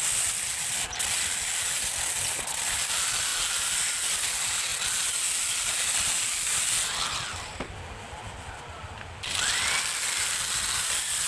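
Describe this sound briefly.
Handheld power sander running steadily as its pad sands the textured white finish of a plywood subwoofer box, with a thin high whine over the hiss.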